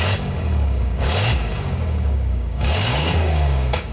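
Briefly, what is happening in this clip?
1992 Chevy S10's engine heard through a Flowmaster muffler with the catalytic converter cut off. It idles steadily.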